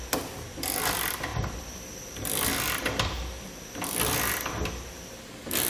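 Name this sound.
torque wrench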